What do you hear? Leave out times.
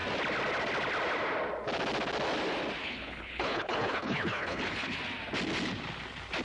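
Battle gunfire on a 1960s TV war drama's soundtrack.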